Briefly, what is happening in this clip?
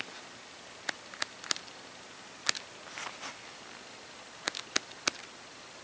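Sheets of a patterned scrapbooking paper pad being turned one by one: faint, scattered paper clicks and soft rustles, several coming in quick groups of two or three.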